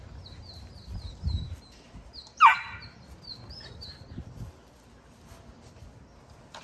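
A small bird chirping in a quick run of short high notes for about four seconds, with one short, loud squeal about two and a half seconds in.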